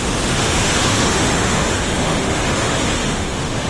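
Ocean surf breaking and washing in over shoreline rocks, a loud, steady rush of water, with wind rumbling on the microphone.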